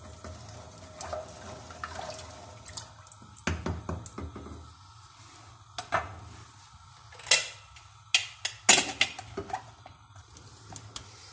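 A wooden spatula stirs soaked chickpeas in water in a stainless steel pressure-cooker pot, with soft scraping and sloshing. Then come a series of sharp metal clanks and clicks as the pressure-cooker lid is handled and fitted, loudest a little past the middle.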